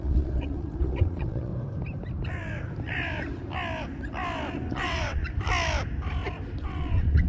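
Hooded crow cawing: a series of about eight harsh caws, roughly one and a half a second, starting about two and a half seconds in.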